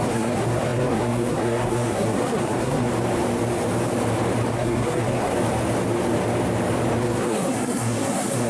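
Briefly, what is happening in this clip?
Paint booth machinery running with a steady, even hum, under the hiss of a gravity-feed spray gun spraying paint onto a car's rear bumper.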